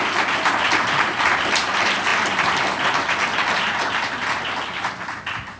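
Audience applauding, a steady patter of many hands clapping that fades away over the last second.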